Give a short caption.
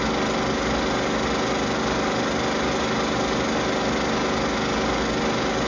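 Film projector running steadily: a continuous mechanical whir with a fast, even flutter underneath from the film advancing through the gate.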